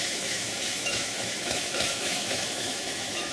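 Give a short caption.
Hot oil-and-flour roux sizzling as the moisture in freshly added chopped onion, celery and bell pepper hits it, while the mixture is stirred in a glass bowl.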